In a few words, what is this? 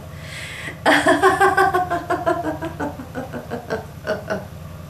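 laughter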